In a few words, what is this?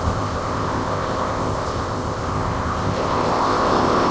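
ocean waves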